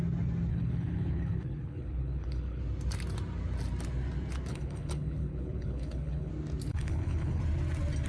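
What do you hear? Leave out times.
A crinkly plastic candy wrapper is handled and opened.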